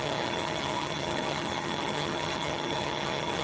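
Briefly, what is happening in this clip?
Vacuum motor of a leaf-casting suction table running steadily, a constant whine over a rush of air, drawing the water out of freshly spread paper pulp.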